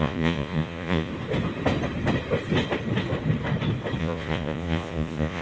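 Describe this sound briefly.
Passenger train coaches running along the track, heard from an open coach doorway: a steady rumble with wheels clacking over the rail joints.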